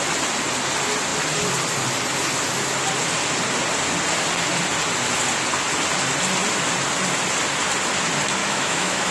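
Heavy rain pouring down steadily on fields and trees: a dense, even hiss.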